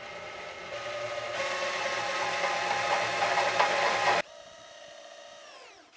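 Cordless drill with a twist bit running steadily as it bores through the plastic wall of a barrel, growing louder as it bites in, then stopping suddenly about four seconds in. A quieter whir follows, with a short rising and falling rev of the drill near the end.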